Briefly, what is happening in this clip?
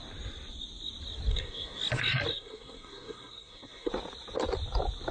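Crickets in the field giving a steady, high-pitched trill, faint. A few soft knocks and rustles are scattered through it.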